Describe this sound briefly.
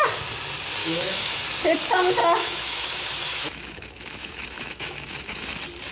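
Pot of broth boiling over onto a hot induction cooktop, the spilled liquid hissing and sizzling loudly on the glass.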